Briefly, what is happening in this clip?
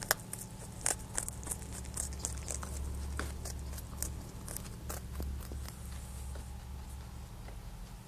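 Pet rabbit crunching and chewing a piece of carrot right at the microphone.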